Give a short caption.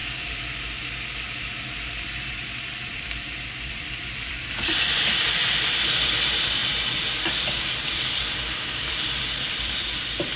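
Marinated pork chops sizzling on the hot grill grate of a Ninja Foodi indoor grill.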